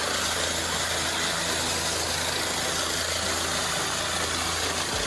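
Helicopter running on the ground with its main rotor turning: a steady low engine hum under a constant rushing noise.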